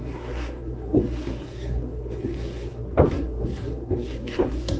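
Soft knocks and rubbing from hands pressing and smoothing wet window privacy film onto the glass pane of a door, working out water and air bubbles. A few short sounds, the loudest about three seconds in, followed by several smaller ones.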